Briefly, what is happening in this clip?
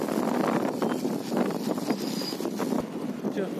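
Motorcycle riding along a road with its engine running.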